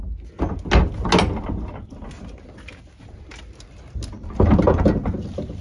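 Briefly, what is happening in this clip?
Puppies scampering and scuffling on concrete, with light pattering and tapping.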